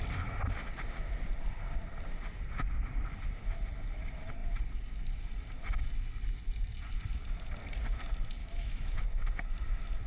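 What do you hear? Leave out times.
Wind rumbling unevenly on a helmet-mounted GoPro's microphone as a bicycle rides along, with scattered clicks and knocks as it rolls over cracked asphalt.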